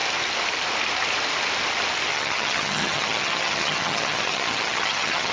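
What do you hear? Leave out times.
Heavy rain pouring steadily onto a flooded paved courtyard, a constant hiss of drops splashing into standing water.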